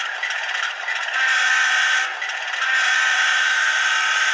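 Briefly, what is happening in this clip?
Sound of an HO-scale Alco RS-3 model locomotive's LokSound 5 decoder: the diesel engine sound plays through the model's small onboard speaker, with a steady rattling clatter throughout.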